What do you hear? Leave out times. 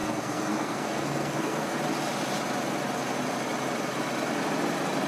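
New Holland T7.200 tractor's diesel engine running steadily while it drives a Kuhn HR 3002 power harrow through the PTO, the harrow's tine rotors spinning on a concrete yard rather than working soil.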